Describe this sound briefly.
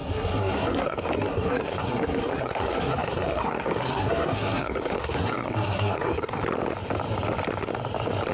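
Wind on the microphone and the constant rattle of a loosely held camera on a moving e-bike, over the low rumble of a passing BNSF intermodal freight train.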